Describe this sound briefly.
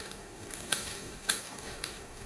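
Utility knife blade shaving and scraping a bar of dry white soap, a faint crisp crackle as flakes peel off.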